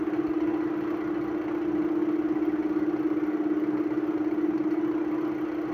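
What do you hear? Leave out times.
Motorcycle engine running at a steady speed while riding, one unchanging note under road and wind noise.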